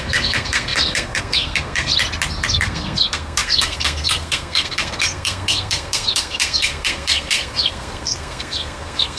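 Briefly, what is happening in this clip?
Halved pomegranates struck on the skin with a wooden spoon to knock out the arils.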